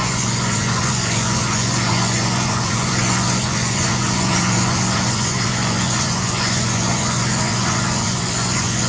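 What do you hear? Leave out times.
A steady low mechanical hum with a constant hiss over it, unchanging throughout.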